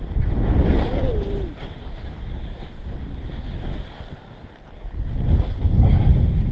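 Wind buffeting the microphone of a skier's action camera as he skis down through powder snow, a low rumble that swells about half a second in and again near the end.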